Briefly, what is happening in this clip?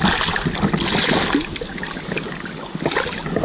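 Shallow river water splashing and sloshing around wading legs and hands as a smallmouth bass is handled and let go at the surface.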